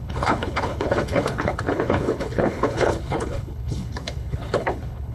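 Clear plastic packaging crinkling and crackling as it is handled and decorative pumpkins are pulled out of it, in irregular bursts of short crackles that are strongest at the start and again near the end.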